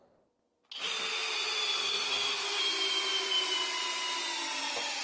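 Flex FX1271T 24V brushless hammer drill in low speed, turbo off, driving a long lag screw into stacked pine boards through a socket and torque adapter. The motor starts about half a second in and runs steadily, with a whine that slowly falls in pitch as the screw goes deeper.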